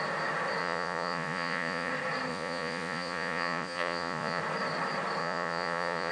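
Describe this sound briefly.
Freight train running by at night: a steady mix of rolling noise and faint metallic ringing tones.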